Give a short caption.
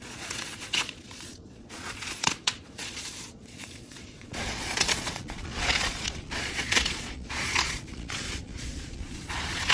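Green floral foam blocks crushed and crumbled by hand: irregular crunching and crackling that comes in bursts as the foam breaks apart.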